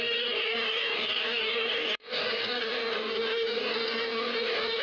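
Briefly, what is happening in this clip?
Steady, dense buzzing hum of a great many honeybees flying in the air around their hive.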